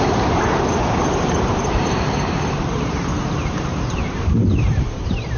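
Outdoor ambience: a steady high insect buzz over a low rumbling noise, with a few faint descending bird chirps and a short low thump about four seconds in.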